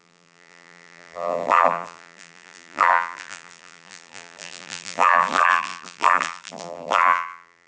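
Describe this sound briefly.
A Pomeranian barking over and over, about fifteen barks in uneven bunches.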